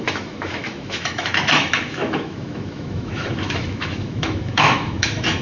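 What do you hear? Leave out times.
Clicks and knocks of a metal post office box being opened and shut by hand, with its key and small door rattling.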